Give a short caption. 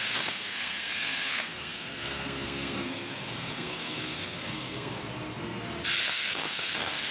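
A 100 A air plasma cutter on a CNC table is cutting steel plate with a loud, steady hiss and some crackling.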